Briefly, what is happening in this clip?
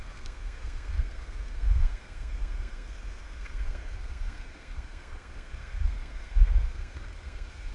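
Irregular low rumbling buffets of wind and movement on a head-mounted camera's microphone as the wearer walks down a dirt forest trail, over a faint steady rush of the river below.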